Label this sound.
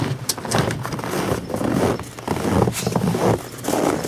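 footsteps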